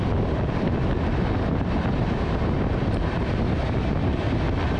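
Wind buffeting the microphone at the side of a moving passenger train, over the train's steady running noise on the rails.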